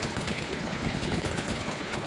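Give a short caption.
Massed machine-gun fire: many automatic weapons firing at once in a dense, unbroken roll of overlapping shots.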